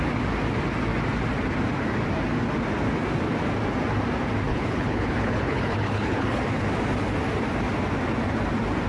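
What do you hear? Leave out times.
Steady road traffic noise with a low engine hum from vehicles waiting and passing at a closed railway crossing.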